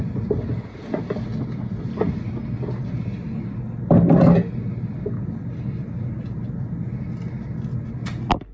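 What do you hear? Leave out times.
Rose stems being trimmed with scissors and handled.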